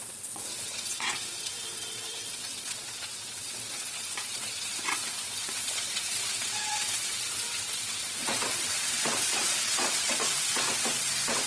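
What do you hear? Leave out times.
Diced onion and bell peppers sizzling in hot olive oil in a frying pan.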